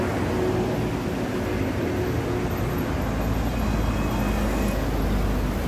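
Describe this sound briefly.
Street traffic: steady noise of passing motor vehicles with a low rumble and engine hum.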